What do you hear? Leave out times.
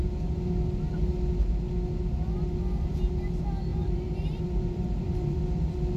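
Airbus A320 cabin noise while taxiing, heard from inside the cabin: a steady low rumble from the engines with a constant hum.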